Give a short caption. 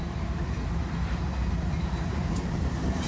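Several Union Pacific diesel-electric locomotives running past together: a steady low engine drone mixed with wheel and rail noise.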